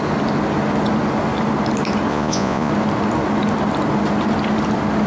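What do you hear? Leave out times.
Chewing and soft mouth sounds of someone eating curry and rice, with a few light clicks of a metal spoon against a ceramic bowl, over a steady low background hum.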